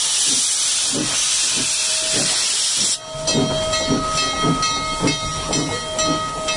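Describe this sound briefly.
Steam locomotive moving off.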